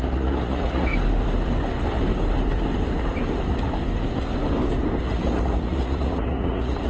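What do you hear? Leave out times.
Narrow-gauge Alishan Forest Railway train running steadily along the track, a continuous rumble of wheels on rail and running gear.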